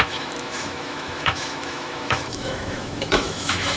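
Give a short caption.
Kitchen knife cutting a block of tofu on a wooden cutting board.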